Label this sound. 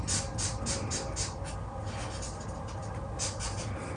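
marker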